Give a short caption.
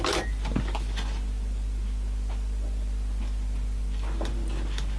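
Small handling clicks of wires, a metal USB plug and a soldering iron over a steady low electrical hum.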